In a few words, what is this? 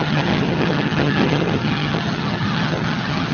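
train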